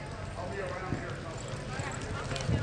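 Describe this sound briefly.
A horse's hooves on the dirt floor of an indoor arena, irregular hoof thuds as the horse moves off from a walk into a lope, over a steady low hum.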